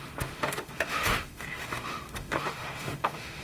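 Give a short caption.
Irregular small plastic clicks and scrapes from hands threading a 1/2-inch plastic cord grip into a knockout hole on a plastic junction box.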